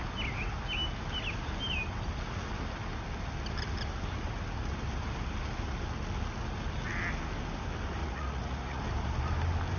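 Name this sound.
duck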